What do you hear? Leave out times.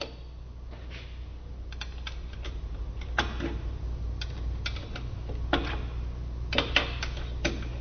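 Light, irregular metallic clicks and taps of a wrench on a motorcycle's rear axle chain-adjuster bolts as they are turned to set chain tension.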